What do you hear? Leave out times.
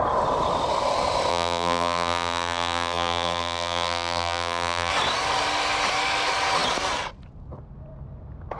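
DeWalt cordless battery chainsaw cutting through storm-downed tree limbs with a steady motor whine.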